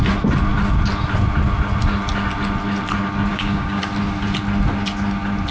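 Scattered light clicks and taps of a metal spoon against a ceramic bowl and table as people eat, over a steady low hum. A louder knock comes about half a second in.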